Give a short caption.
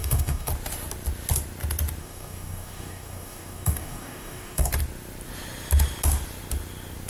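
Typing on a computer keyboard in irregular bursts of keystrokes.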